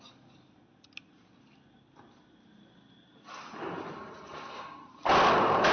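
Scuffling and scraping noises, then a sudden loud crash that lasts about a second before fading: something heavy falling in an empty concrete room.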